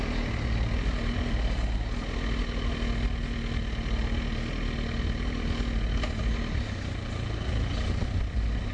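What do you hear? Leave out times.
Kawasaki ZX-10R inline-four engine running steadily at low speed in stop-and-go traffic, with a deep rumble. The engine is overheating because its radiator fan is not cutting in.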